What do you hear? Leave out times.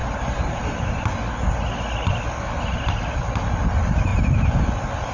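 A basketball shot striking the rim.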